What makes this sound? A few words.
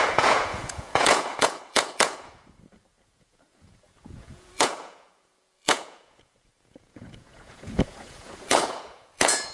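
pistol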